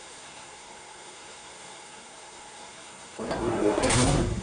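Heavy rain on the van's bare metal body, a steady hiss. About three and a half seconds in, a much louder rushing noise swells, peaks, and falls away within about a second.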